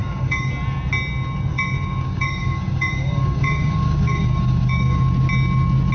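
A locomotive bell rings in steady strokes, about one and a half a second, over the low rumble of passing diesel locomotives. The engine rumble grows louder about two-thirds of the way through as the blue unit draws alongside.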